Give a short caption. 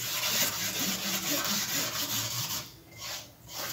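Paintbrush rubbing paint onto a cardboard box: a longer stretch of brushing.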